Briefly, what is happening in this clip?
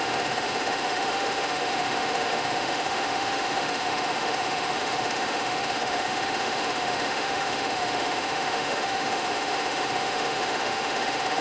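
Film projector running steadily: the fast, even clatter of its mechanism feeding film, with a constant hum on top.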